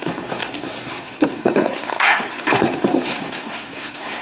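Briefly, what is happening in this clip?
Kittens scampering and pouncing on carpet.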